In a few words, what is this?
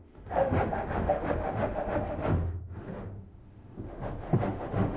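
woodworking tool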